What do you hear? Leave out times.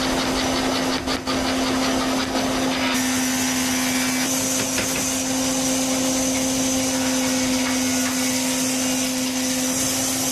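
Electric belt-driven scroll saw running and cutting through a plywood board, a steady mechanical hum from the motor and reciprocating blade with a higher whine over it.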